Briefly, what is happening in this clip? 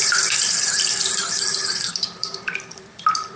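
Steady rush of running water.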